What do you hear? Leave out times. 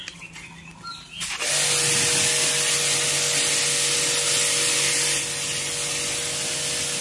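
Pressure washer spraying water in two long stretches, a steady hiss of spray over the hum of its motor.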